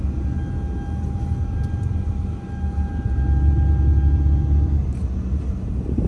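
Inside a moving Toyota SUV: steady low engine and road rumble, swelling for a couple of seconds past the middle, with a faint steady high tone over it until near the end.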